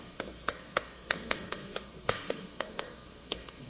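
Chalk tapping and scraping on a blackboard as characters are written: a run of short, irregular clicks, one sharper click a little past the middle.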